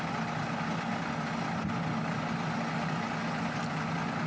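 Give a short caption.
Heavy 30,000-lb-capacity forklift's engine running steadily under load as it carries a 65,000-lb railcar body.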